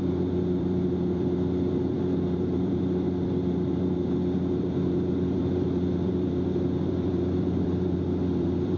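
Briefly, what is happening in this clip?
Cabin drone of a Bombardier Dash-8 Q400's twin turboprop engines and six-bladed propellers during the climb after take-off.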